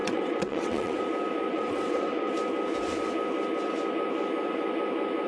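O gauge model train rolling along its track, heard from a camera riding in a gondola car: a steady rumbling whir with a thin steady whine above it, and a couple of sharp clicks near the start.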